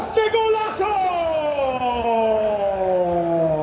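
Spanish-language radio commentator's drawn-out goal cry: one long held 'gol' shout whose pitch falls slowly for about three seconds.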